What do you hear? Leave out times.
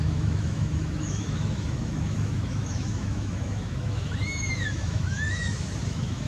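A steady low rumble runs throughout.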